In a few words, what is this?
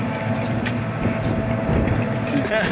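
voices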